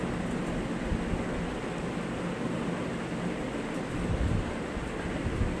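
Wind buffeting the microphone: a steady hiss with uneven low rumbles that swell slightly a little past the middle.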